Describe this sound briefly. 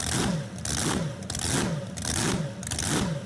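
Supercharged V8 of a blown flat-bottom drag boat idling with a rhythmic blower surge.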